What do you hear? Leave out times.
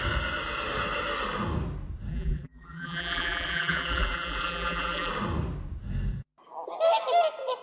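Animal calls.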